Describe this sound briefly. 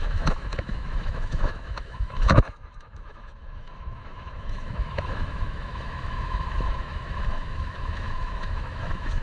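A downhill mountain bike descending a rough dirt trail at speed: wind rumbles on the rider-mounted camera's microphone, and the bike clatters with sharp knocks and rattles as it hits bumps.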